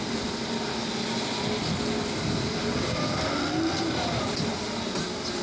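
Boat engine running steadily, with water and wind noise. About three and a half seconds in there is a brief rising-then-falling sound, the loudest moment.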